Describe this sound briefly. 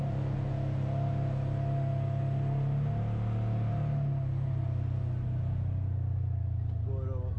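Polaris General XP 1000's twin-cylinder engine running steadily as the side-by-side drives along, heard from the cab.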